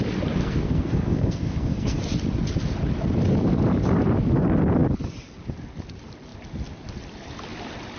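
Wind buffeting the microphone in a loud low rumble, over small waves washing on a sandy shore; the wind noise drops away suddenly about five seconds in, leaving the quieter wash of water and a few light clicks.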